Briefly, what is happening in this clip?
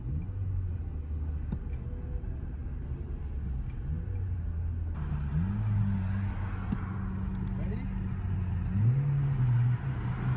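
Car engine and road noise heard from inside the cabin as the car accelerates on a highway. The engine note climbs in pitch and steps through several gear changes.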